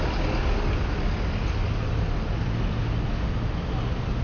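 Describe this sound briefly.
Steady low rumble of wind on a bicycle-mounted camera's microphone, with passing road traffic.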